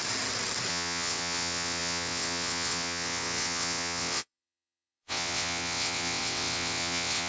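Rice with diced peppers and tomatoes frying in a pan: a steady sizzle with scattered crackles. It cuts out for under a second about halfway through, then carries on.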